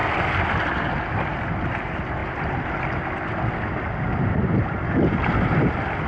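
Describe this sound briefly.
Wind buffeting the microphone over small waves washing against the shoreline rocks.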